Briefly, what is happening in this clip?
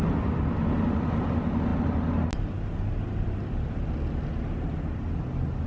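Road noise of a moving car heard from inside the cabin.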